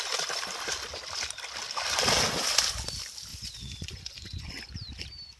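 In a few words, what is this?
water splashing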